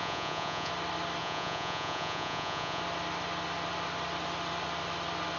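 Steady background hum and hiss, even throughout, with no distinct event standing out.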